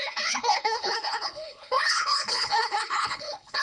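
Young girls laughing loudly and high-pitched, in two long fits of laughter with a brief break in between.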